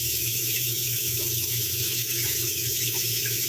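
Kitchen tap running steadily, water splashing onto raw pork and into a plastic basin in a stainless steel sink, over a steady low hum.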